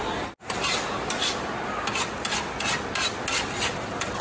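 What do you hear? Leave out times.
Plastic bag and paper crinkling and rustling as a vendor handles parathas, a run of irregular sharp crackles and rasps.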